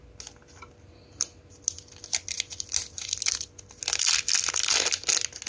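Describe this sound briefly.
Clear plastic candy wrapper crinkling and tearing as it is pulled open by hand.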